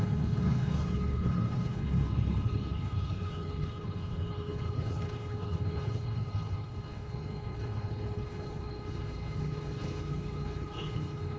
Rijeka, Croatia, Motors Noon - Motors Motors Noon Noon